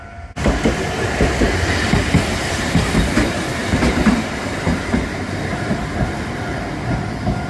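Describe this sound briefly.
Kagoshima City tram running on ballasted track, its wheels clacking irregularly over the rail joints, while a level-crossing bell rings steadily.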